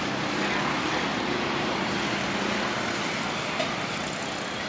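Steady road traffic noise from passing vehicles, with a low engine hum in the first half.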